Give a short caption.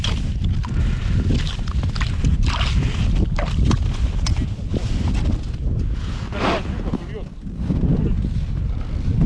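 Wind buffeting the microphone in a steady low rumble, with repeated crunches, scrapes and clicks of a winter tip-up, its spool and line being handled in snow at an ice hole.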